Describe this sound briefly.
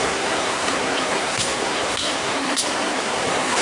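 Steady rush of flowing stream water.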